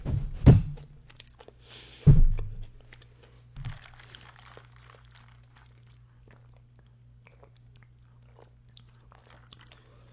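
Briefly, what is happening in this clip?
Close-miked eating sounds: chewing and mouth noises.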